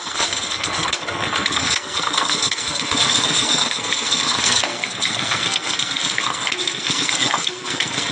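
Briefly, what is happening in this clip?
Concrete spun-pipe machine running, its steel mould turning on the drive wheels with a steady, dense machine noise.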